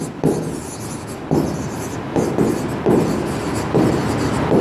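A stylus writing on an interactive whiteboard screen: a run of sharp taps, one or two a second, each followed by a short scrape as a letter stroke is drawn.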